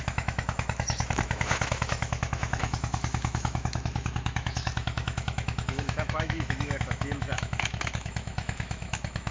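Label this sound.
engine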